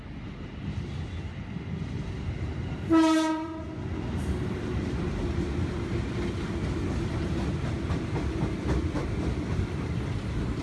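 KRL Commuter Line electric train, an ex-JR 205 series set, sounds one short horn blast about three seconds in. It then runs in alongside the platform with a steady rumble and wheel clatter that grows louder.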